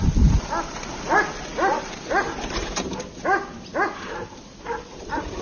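An animal giving short yelping calls, each rising and falling in pitch, repeated about twice a second. There is a low rumble in the first half second.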